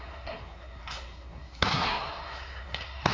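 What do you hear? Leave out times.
Semi-automatic Bushmaster M4A3 5.56 mm rifle firing single shots, three loud cracks each with a short echo.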